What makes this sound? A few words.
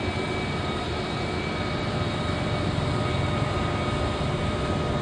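grader engine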